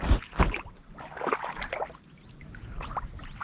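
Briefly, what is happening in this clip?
Water sloshing and splashing.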